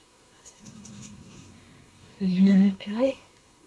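Mostly near silence, with faint rubbing of hands through wet hair, then a short murmured sound from a woman's voice about two and a half seconds in.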